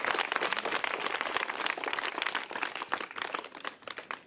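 A crowd of schoolchildren clapping. The applause is dense at first and thins to scattered claps near the end.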